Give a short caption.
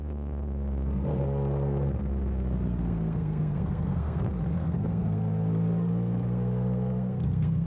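Yamaha Tracer sport-touring motorcycle engine running at low revs.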